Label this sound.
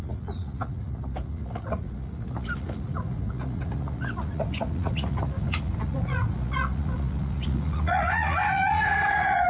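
chickens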